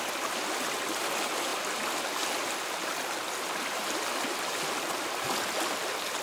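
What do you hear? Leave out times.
Flowing river water: a steady, even rush of running water that does not let up.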